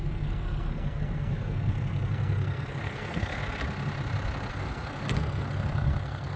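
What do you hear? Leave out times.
New Holland 7840 tractor's diesel engine idling steadily.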